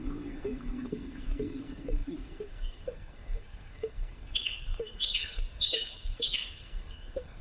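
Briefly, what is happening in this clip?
Birds calling.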